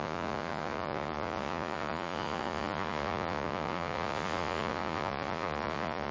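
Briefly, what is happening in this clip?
Steady rushing ambience of a city river: traffic noise blended with moving water, with a faint low hum underneath and a few brief hissy swells.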